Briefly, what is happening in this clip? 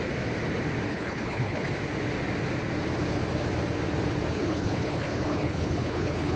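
Cotton comber machinery running in a spinning mill, making a loud, steady mechanical din that holds unchanged.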